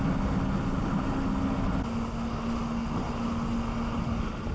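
Jet ski engine running at speed, a steady drone mixed with wind and rushing water; its pitch steps slightly lower about two seconds in.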